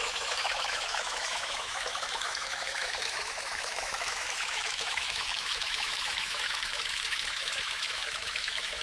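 Shallow stream trickling and babbling steadily over its bed, an even splashing hiss without a break.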